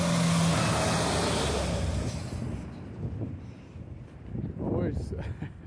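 A road vehicle passing close by: its tyre and engine noise swells at the start and fades out by about three seconds in.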